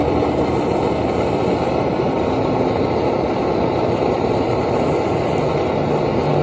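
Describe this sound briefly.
Hand-held gas blowtorch flame burning with a steady hiss-roar while it heats a copper pipe joint for soldering.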